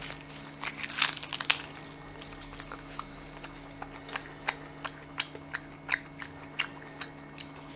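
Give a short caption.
Food packaging crinkling and tearing as it is handled and opened.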